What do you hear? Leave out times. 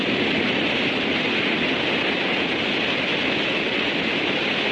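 Steady, even hiss with no other sound standing out.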